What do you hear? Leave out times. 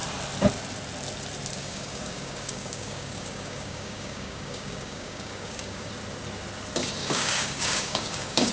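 Wok of water at a rolling boil over a gas burner, hissing and bubbling steadily as swimming-crab pieces blanch.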